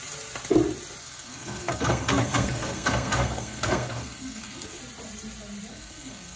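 Wet shrimp being laid into hot oil in a frying pan, sizzling steadily, with a knock a little under a second in. From about two to four seconds in the oil crackles and spits, popping because of the extra water on the shrimp.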